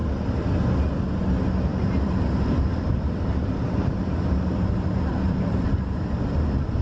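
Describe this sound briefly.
Steady low rumble and hum inside the cabin of an Embraer ERJ-135 as it taxis, its rear-mounted turbofan engines running at low power.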